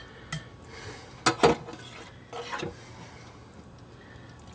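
A spoon spreading thick meat sauce in a slow cooker's crock, with wet smearing sounds and a handful of sharp clinks and knocks against the pot in the first three seconds, then only softer scraping.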